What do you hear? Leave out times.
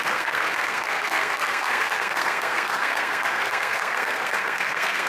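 Audience applauding steadily: a dense, even run of many hands clapping.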